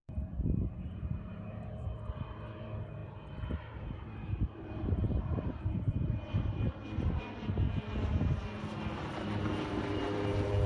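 PAC P-750 XSTOL turboprop flying over at low altitude, its engine and propeller drone growing louder and steadier toward the end, with the pitch starting to drop as it passes.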